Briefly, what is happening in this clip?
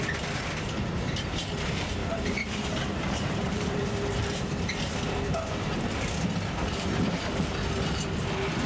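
Empty gravel hopper wagons of a freight train rolling past, their wheels clattering steadily over the rails with a continuous rumble.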